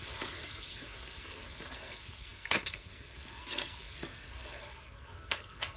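Potato fries deep-frying in hot oil on their second fry: a steady sizzle, with a single sharp knock about three seconds in and a quick run of clicks in the last two seconds, as of a utensil working in the pan.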